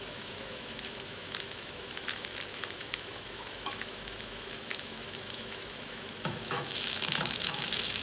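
Water bread (khobz maai) cooking in a nonstick frying pan: a faint, even sizzle with scattered small pops. About six and a half seconds in it turns to a much louder, rough crackling scrape as a slotted spatula is worked under the bread to turn it.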